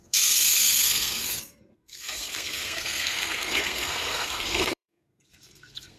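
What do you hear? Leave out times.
Knife tapping through a tomato on a wooden chopping board.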